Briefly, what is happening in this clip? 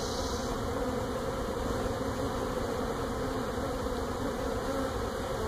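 A swarm of honeybees buzzing, a steady hum.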